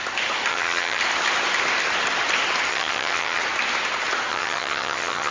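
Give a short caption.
Church congregation applauding.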